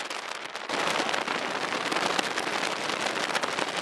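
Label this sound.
rain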